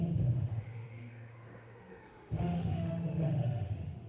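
A man singing unaccompanied into a handheld microphone, drawing out long held notes: one phrase ends about a second in, and after a quieter stretch another begins about two and a half seconds in.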